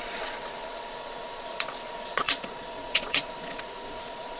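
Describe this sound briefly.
Steel vise parts handled and set against each other on a cloth-covered bench.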